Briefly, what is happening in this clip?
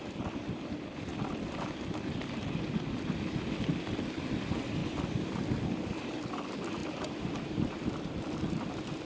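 Wind rushing over the microphone of a mountain bike's handlebar-mounted camera while riding at speed on a sandy dirt road, mixed with the tyres rolling over sand and small scattered rattles from the bike.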